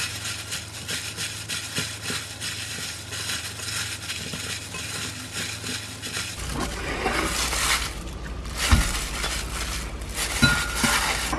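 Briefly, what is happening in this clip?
Plastic-gloved hands tossing and lifting buckwheat noodles in a glass mixing bowl: soft wet handling and rustling, with a few sharp clinks of the glass bowl, two of them ringing briefly.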